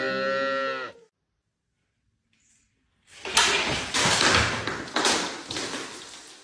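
A cat's drawn-out, wavering meow lasting about a second and a half. After a pause, a loud crash and clatter of things falling to a hard floor, with glass breaking and a metal bowl clattering, dying away over about three seconds.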